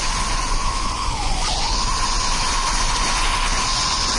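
Steady hissing noise, with a thin tone running through it that dips briefly in pitch about one and a half seconds in.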